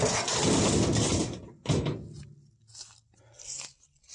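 A loud crash and rattle as a thrown box strikes a battered grill and knocks it off its perch. About two seconds in there is a single sharp knock, then a few fainter knocks.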